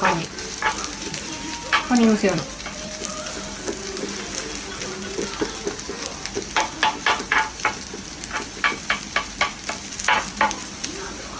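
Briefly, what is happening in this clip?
Two kittens wrestling on cloth pillows: rustling of fabric and quick scratching of claws.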